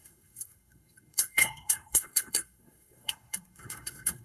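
Sharp metal clinks and clicks of a wrench and a brake caliper piston compressor tool working against a truck's rear brake caliper. A quick run of about five strikes, one ringing briefly, is followed by a few lighter clicks.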